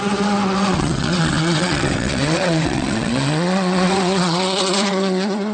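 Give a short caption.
Rally cars passing one after another on a gravel stage, each engine revving hard and dropping back repeatedly through gear changes, with the noise of tyres sliding on gravel. The sound switches abruptly from one car to the next several times.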